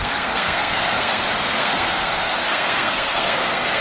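Fast-flowing floodwater of the Ghaghra river rushing and churning along the bank, a loud, steady roar of water.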